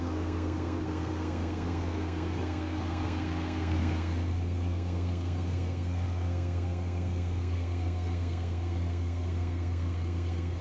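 Heavy diesel engines running steadily with a deep, low drone. The sound shifts abruptly about four seconds in and again near the end.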